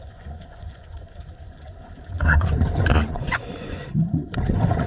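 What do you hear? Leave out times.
Scuba diver's regulator exhalations heard underwater.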